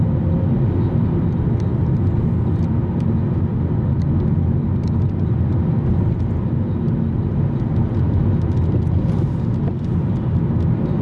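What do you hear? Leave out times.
Steady road and engine noise of a car travelling at highway speed, heard from inside the cabin.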